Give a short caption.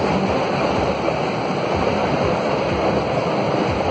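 Steady rush of muddy floodwater pouring across the road and spilling off the rock face.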